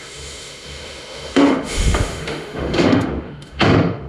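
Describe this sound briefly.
A series of sharp clanks and knocks from handling metal parts and tools around a tractor transmission hung in chains on an engine hoist.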